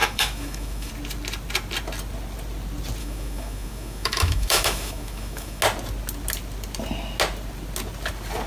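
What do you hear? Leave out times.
Sparse small clicks and taps at uneven intervals: a screwdriver working out the screws of a laptop's cooling-system heatsink, and the tiny screws set down on a work mat.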